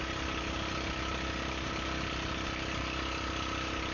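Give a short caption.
Inboard engine of a motorized outrigger boat (bangka) running steadily, heard from on board with hiss of water and wind.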